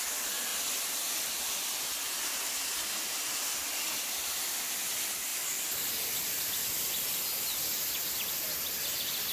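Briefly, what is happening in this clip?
Waterfall: water pouring and splashing over rock, a steady rushing hiss.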